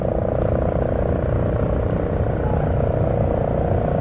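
Frogs calling at night: a steady, rapidly pulsing low trill that runs on without a break.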